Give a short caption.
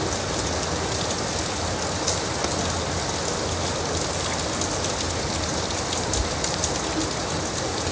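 Gentle rain falling steadily: an even hiss with faint ticks of single drops.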